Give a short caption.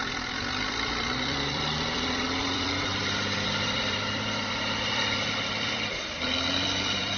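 Diesel farm tractor engines working hard under load, running at steady high revs with the pitch dropping and climbing again several times as the throttle is eased and opened while trying to pull out of deep mud.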